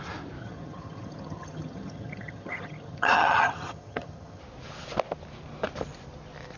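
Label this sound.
spitting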